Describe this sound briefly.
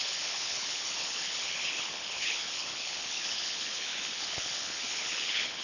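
Thin, steady hiss of a 3000 psi pressure washer's water jet spraying a plastic lawn chair, with brief brighter swells as the spray sweeps the slats. It comes through a failing camcorder microphone that passes only the high end, so no engine is heard.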